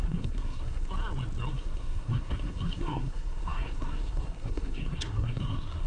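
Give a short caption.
Car cabin noise while driving: a steady low road and engine rumble, with indistinct voices talking over it throughout.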